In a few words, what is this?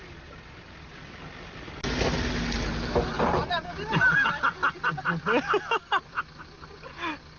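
SUV engine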